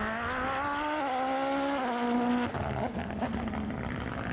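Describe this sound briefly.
Hillclimb sports-prototype race car engines at full throttle.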